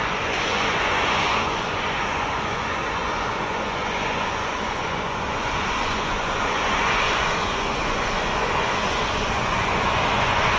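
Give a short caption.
Airbus A350-900's Rolls-Royce Trent XWB turbofans running at taxi power, growing steadily louder as the airliner approaches, with a high steady whine over the engine noise.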